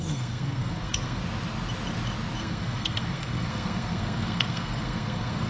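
Steady low background hum, like a fan or air handler running, with a few faint light clicks scattered through it.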